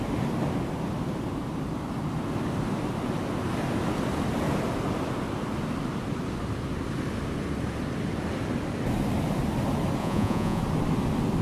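Steady rushing noise of ocean surf and wind, swelling slightly about nine seconds in.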